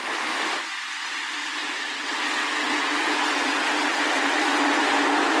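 Class 158 diesel multiple unit standing at the platform, its underfloor diesel engine idling: a steady hum and hiss that grows louder over the last few seconds.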